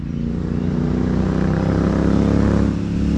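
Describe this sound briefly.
Royal Enfield Super Meteor 650's parallel-twin running through a Rhino Racing aftermarket exhaust as the bike accelerates through the gears toward and past.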